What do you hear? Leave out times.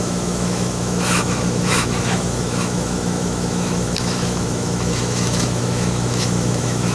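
Steady low mechanical hum.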